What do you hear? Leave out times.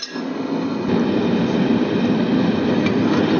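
Steel clinking and knocking as a lawnmower blade is handled and struck on a vise and an anvil.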